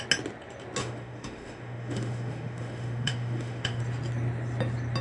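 Metal fork clinking and scraping against a glass bowl of farofa, in sharp separate clicks. The loudest pair comes right at the start, then single clinks follow every second or so. A low steady hum comes in about two seconds in.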